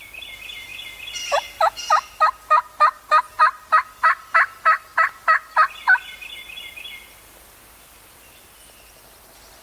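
A loud series of about fifteen turkey yelps, evenly spaced at roughly three a second, starting about one and a half seconds in and stopping about four and a half seconds later. A fainter, higher-pitched songbird phrase repeats before and after the yelps.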